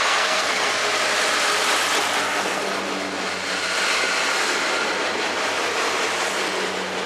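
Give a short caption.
Class 142 Pacer diesel railbus moving through the station, its underfloor diesel engine running with steady wheel and rail noise.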